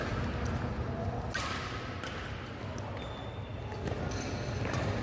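Badminton rackets striking the shuttlecock in a rally: sharp cracks just at the start, about one and a half seconds in (the loudest) and near the end, ringing in a large hall. Short squeaks of court shoes on the floor come between the strikes.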